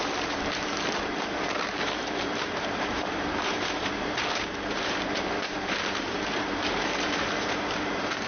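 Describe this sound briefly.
Aluminium foil crinkling and crackling in irregular bursts as gloved hands fold and scrunch it tightly around a whole chicken, over a steady low hum.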